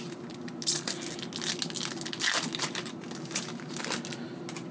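Trading card pack wrapper being torn open and crinkled by hand, in irregular crackly bursts with the loudest rip about two and a half seconds in.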